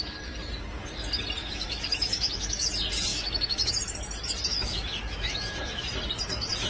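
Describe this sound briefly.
European goldfinches twittering and chirping, with dense, rapid high trills that go on without a break.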